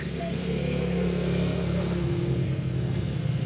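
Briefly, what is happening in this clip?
A motor vehicle's engine running off-camera.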